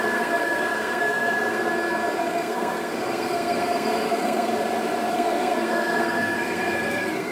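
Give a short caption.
Mid-1970s McDonald Electric 250 upright vacuum cleaner switched on. Its motor has a slow start.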